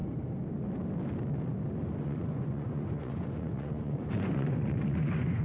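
Low, dense rumble of distant shelling and explosions, growing a little louder, with sharper cracks from about four seconds in.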